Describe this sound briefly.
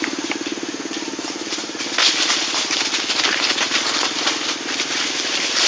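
A steady low motor hum.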